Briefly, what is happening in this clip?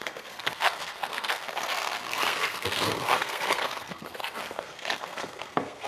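An inflated latex twisting balloon squeaking and creaking in the hands as it is twisted and squeezed into shape, with many irregular squeaks and rubbing sounds.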